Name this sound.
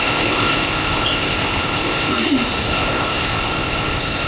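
dog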